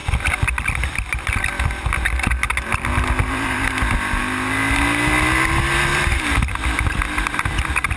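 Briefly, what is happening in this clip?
ATV engine running at speed, its pitch rising and falling several times as the throttle is opened and eased. Heavy low wind rumble on the microphone runs underneath.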